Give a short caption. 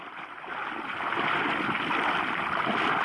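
Wind on the microphone and water washing in shallow sea flats, a steady rushing noise.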